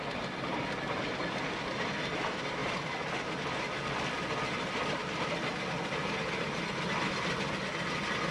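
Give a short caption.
Steam traction engines and steam road rollers running along a road, a steady hissing, clanking mechanical noise of steam engines at work.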